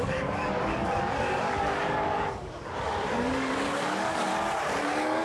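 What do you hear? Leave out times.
Two drift cars, a Corvette and a BMW E36, in a tandem run: engines revving up and down again and again over the screech of sliding tires. The sound changes abruptly a few times.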